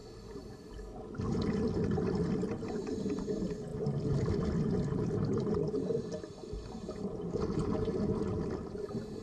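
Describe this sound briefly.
Scuba diver breathing through a regulator underwater.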